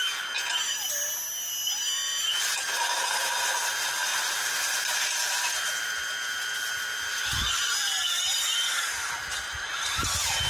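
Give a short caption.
Hydraulic pump and valves of a 1:14-scale RC Hitachi Zaxis 870 excavator whining as the boom, arm and bucket move, the pitch rising and falling with each movement. A few knocks and scrapes as the bucket digs into leaves and soil.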